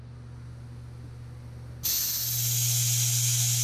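PM30-MV milling machine running with a steady hum. About two seconds in, a mist coolant nozzle aimed at the end mill starts spraying with a loud, steady hiss.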